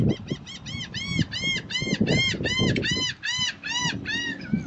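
A bird calling in a quick, even series of arched, honking notes, about four a second, trailing off into a few lower notes about four and a half seconds in, with low rumbling bumps underneath.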